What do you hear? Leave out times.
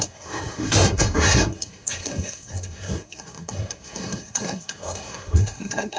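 Handling noise from stripping non-metallic sheathed electrical cable with pliers: scattered rustles, scrapes and clicks as the sheath, the paper filler strips and the bare copper ground wire are pulled free.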